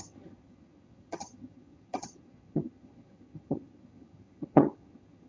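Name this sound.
computer mouse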